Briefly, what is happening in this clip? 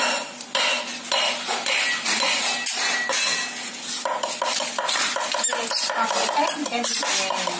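Cleaver chopping chili and seeds on a thick wooden chopping board.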